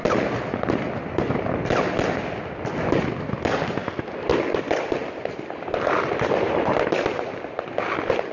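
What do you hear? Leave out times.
Many fireworks and firecrackers going off at once: a dense, unbroken run of bangs and crackling.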